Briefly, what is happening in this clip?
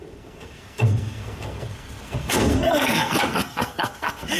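Metal clanks and clicks from a 1964 Ford Thunderbird trunk hinge as its tightly loaded tension bar is levered into place with a hand tool.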